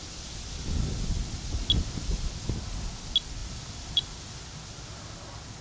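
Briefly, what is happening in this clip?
Monitor 4 Geiger counter chirping at irregular intervals, four short high beeps in all, each one a detected count at the low background rate of about 25 to 30 counts per minute.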